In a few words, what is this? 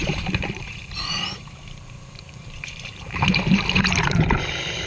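water splashing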